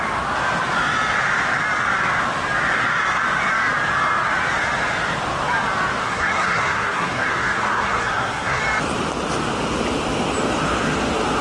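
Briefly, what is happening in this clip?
Several crows cawing over and over.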